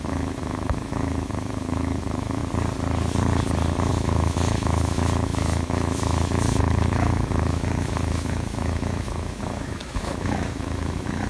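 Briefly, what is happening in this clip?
Kitten purring close up, a faint low rumble with a fast fluttering pulse that swells and eases in loudness.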